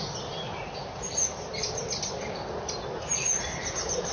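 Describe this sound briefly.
Small songbirds singing.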